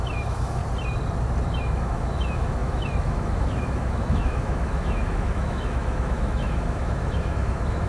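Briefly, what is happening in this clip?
CSX freight train's diesel locomotive rumbling low and steadily as it approaches, hauling a loaded ethanol train.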